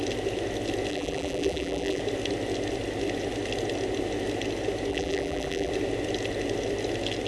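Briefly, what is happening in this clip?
Steady hum and watery hiss of aquarium pump and filter equipment heard underwater, with a thin high whine and a few faint clicks.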